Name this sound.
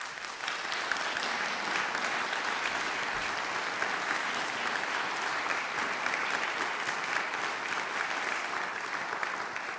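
applause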